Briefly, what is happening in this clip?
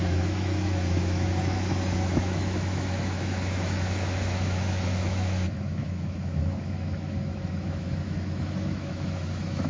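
Komatsu PC210 excavator's six-cylinder diesel engine running with a steady low drone.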